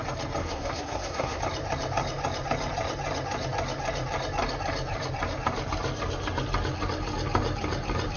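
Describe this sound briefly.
Motor-driven meat grinder running steadily while crushing Orbeez water beads through its cutting plate.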